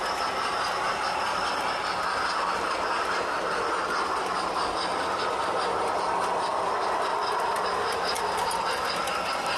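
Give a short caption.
Tinplate model trains running on the layout's track: a continuous rolling rumble and clatter of metal wheels on the rails, swelling and fading as the trains pass by.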